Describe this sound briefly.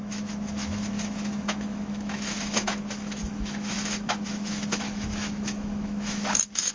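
MIG welder stitch-welding steel strut channel.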